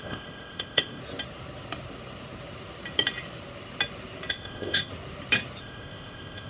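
Metal spoon and fork clinking and scraping on a ceramic plate while eating: a scattered series of short, sharp clinks, the loudest about five seconds in.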